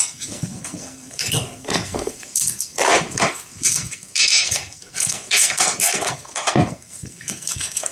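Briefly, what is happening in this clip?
Irregular clicks, taps and rattles of hand tools and plastic engine parts being handled in a car engine bay, in short clusters with pauses, as screws are undone and a plastic intake-side part is worked loose.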